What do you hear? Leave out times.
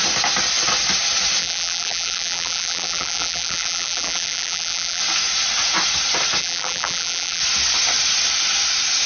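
Food sizzling steadily in a hot pan on a gas stove, with a few light knocks of a utensil against the cookware now and then.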